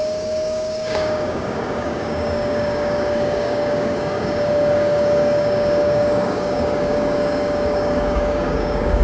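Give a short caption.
Zero G F3D canister vacuum with its powerhead, switching on and spinning up to a steady high whine.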